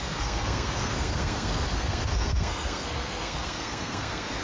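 Outdoor ambience: uneven low wind rumble on the microphone, with a stronger gust about halfway through, and faint short bird chirps.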